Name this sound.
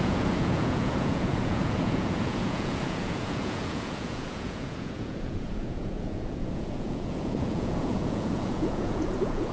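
ocean waves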